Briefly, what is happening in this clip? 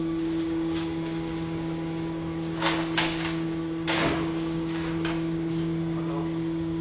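A metal wire rack knocking as a whole roasted lamb is set down and shifted on it.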